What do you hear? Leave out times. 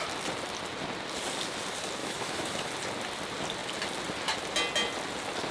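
Heavy rain falling steadily on the tent.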